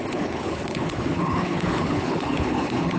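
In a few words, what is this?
mobile phone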